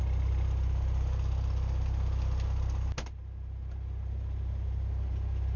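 Cessna 172R's four-cylinder Lycoming engine running steadily, heard from inside the cockpit. A single sharp click comes a little over two and a half seconds in, after which the sound dips and then builds back up.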